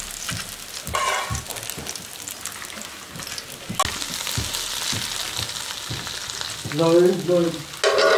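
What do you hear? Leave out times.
Wood fire crackling in a wood-burning stove.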